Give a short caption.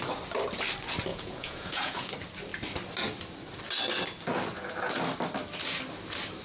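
Metal cookware clattering and scraping: a spatula and ladle scraping and knocking against a wok and cooking pot.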